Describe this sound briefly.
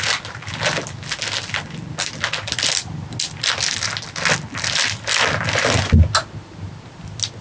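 A cat biting, clutching and kicking a plush fish kicker toy.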